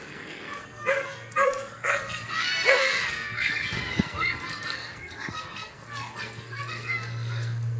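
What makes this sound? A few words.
children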